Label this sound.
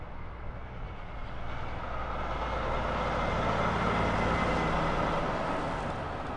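truck engine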